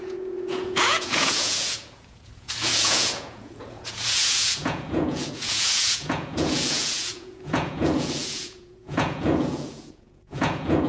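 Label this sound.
scraping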